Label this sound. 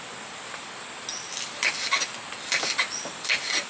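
dishes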